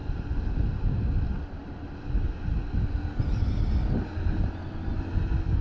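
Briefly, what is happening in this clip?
Honda Monkey's small single-cylinder four-stroke engine running steadily at road speed, mixed with wind noise on the microphone and the tyre and engine noise of surrounding city traffic.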